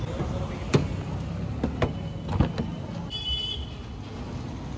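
Street traffic noise with a car engine running close by, its low rumble easing off after about three seconds. A few sharp clicks or knocks come through, and a brief high tone sounds around the middle.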